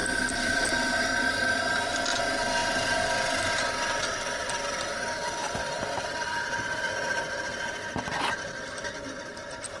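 A machine running with a steady, even hum that comes in suddenly and slowly fades, with a few sharp metal clinks near the end as metal parts are handled.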